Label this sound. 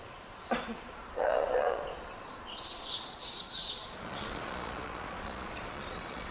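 bird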